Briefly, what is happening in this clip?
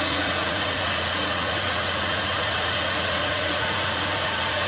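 CNC router spindle milling a solid-wood door blank, running steadily together with its dust extraction.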